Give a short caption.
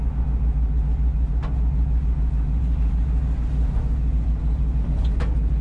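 1971 Chevrolet C10's V8 running through its dual exhaust with Flowmaster-style mufflers, heard from inside the cab while the truck is driven: a steady, deep exhaust rumble.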